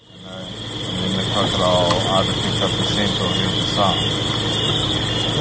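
Night insect chorus fading in: crickets trilling steadily, with a faster, evenly pulsed chirping above it. Soft voices are heard now and then.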